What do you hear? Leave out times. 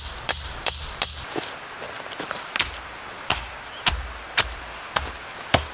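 Repeated sharp blows of a hand tool striking wood: a quick, even run of about ten strikes.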